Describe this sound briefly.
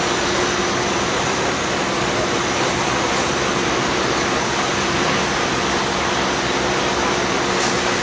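The engine of a Typ 6510/6520 aquatic weed-harvesting boat running steadily while its conveyor lifts and drops cut weed.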